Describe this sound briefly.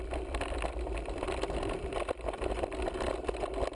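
Wind rumbling on an action camera's microphone while a mountain bike rolls over a sandy dirt track, with the tyres and bike rattling over the rough ground.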